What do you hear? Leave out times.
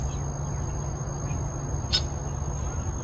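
Steady high insect trill over a low steady hum.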